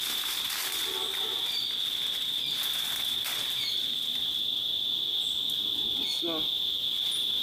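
Steady high-pitched insect drone, with several sharp cracks and rustles of dry brush and dead palm fronds being pushed through and broken.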